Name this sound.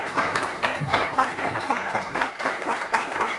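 audience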